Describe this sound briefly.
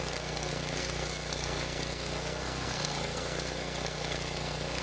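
Stick-welding arc crackling and sizzling steadily as a rod is run on steel angle and channel iron, fed by a Hobart Stickmate AC/DC welder. A steady low hum runs underneath.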